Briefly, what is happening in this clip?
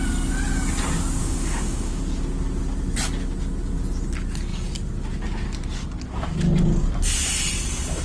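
Inside a LiAZ 5292.67 city bus on the move: its YaMZ-53624 natural-gas engine runs with a steady low drone under road noise.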